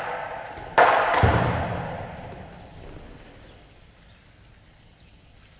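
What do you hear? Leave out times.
Wooden jo staff and wooden bokken sword clacking together in five sharp strikes, two of them in quick succession, each ringing out through a reverberant hall.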